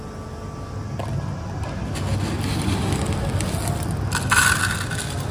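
Coarse Himalayan rock salt grains scraped up with a wooden spoon, then poured into a small plastic cup. It is a gritty rustle that builds and peaks in a loud rattle of grains about four and a half seconds in.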